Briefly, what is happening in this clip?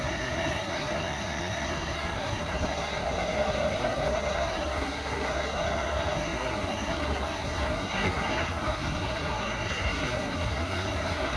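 Twin jet engines of a Boeing 767-300ER freighter on its takeoff run.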